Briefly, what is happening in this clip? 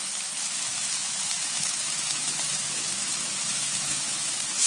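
Chicken strips sizzling on a hot ridged grill pan as they are turned with chopsticks.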